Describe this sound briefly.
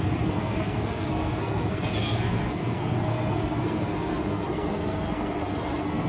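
Steady mechanical rumble of factory workshop machinery.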